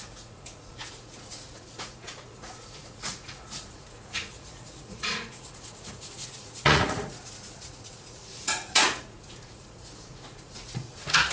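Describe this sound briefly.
Scattered clicks, knocks and rattles of a spice container and baking pan as seasoning is shaken over racks of pork ribs.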